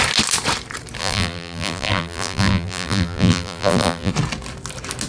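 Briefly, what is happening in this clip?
Clear slime with fishbowl beads being stretched and squished by hand.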